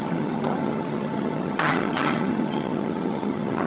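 Chalk writing on a chalkboard: a few short taps and scrapes of the chalk, the loudest a little under two seconds in, over a steady hiss.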